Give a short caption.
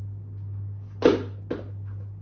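Footsteps of flat-soled shoes tapping on a laminate floor.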